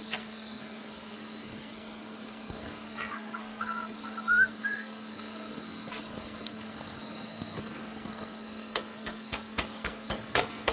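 A snorkel pipe being pushed and pressed by hand into a fender hole lined with rubber pinch-weld trim: a short wavering squeak about three seconds in, then a quick run of about ten sharp knocks and taps near the end. A steady hum runs underneath.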